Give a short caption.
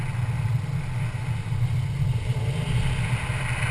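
Low steady rumble of a Mercedes-Benz C250 Coupe driving slowly.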